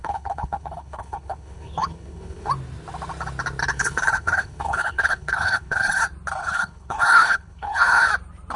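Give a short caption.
White-breasted waterhen (ruak-ruak) calling.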